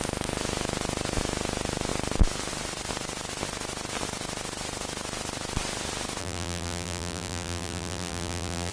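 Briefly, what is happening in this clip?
Steady hiss of an old silent film's blank soundtrack, with a few sharp pops.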